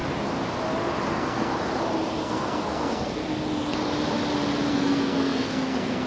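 Traffic on a rain-soaked city street: a steady hiss of tyres on wet pavement, with a vehicle's engine hum that slowly falls in pitch over several seconds.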